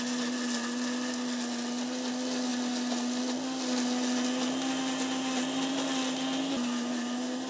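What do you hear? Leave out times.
Electric mixer grinder running at full speed, grinding sautéed coconut, onion, dried chillies and tamarind into chutney. It starts suddenly and hums steadily.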